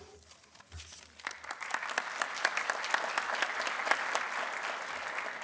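Audience applauding, the clapping swelling about a second in, holding steady, then starting to thin out near the end.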